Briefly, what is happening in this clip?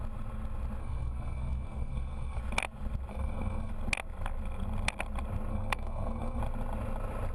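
Scooter riding along: its engine running under a heavy, steady rumble of wind on the microphone of a handlebar-mounted action camera, with scattered sharp knocks from the shaky camera mount.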